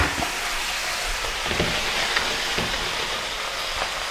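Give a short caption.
Hot water from an electric kettle hitting a pan of frying carrots and onions, giving a loud, steady sizzle that slowly dies down.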